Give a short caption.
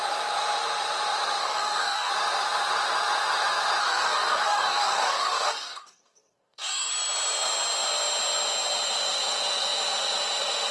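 DeWALT ATOMIC 20V MAX brushless compact bandsaw (DCS377) running with a steady motor whine.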